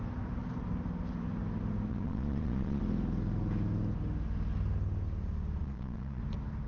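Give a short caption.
Low engine rumble of passing motor traffic.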